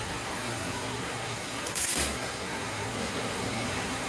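A single short, sharp metallic clatter about two seconds in from a pair of sewing scissors being handled at a zipper, over faint room noise with a low hum.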